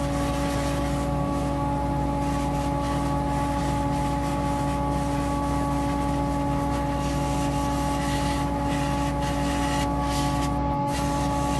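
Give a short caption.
Hobby spray-booth extraction fan running with a steady hum, while a spray gun hisses on and off over it as paint is sprayed.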